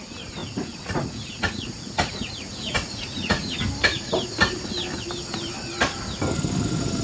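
Chickens cheeping in quick, falling chirps, with sharp knocks about once a second.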